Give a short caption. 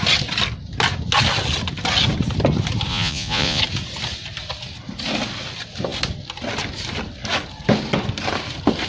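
Hand trowel slapping and scraping cement mortar onto the underside of a concrete beam: irregular scrapes and sharp taps.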